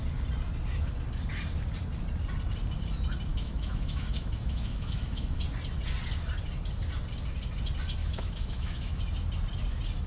Daan Forest Park, 大安區 Taipei City - Bird calls
Bird calls, Frogs chirping, in the park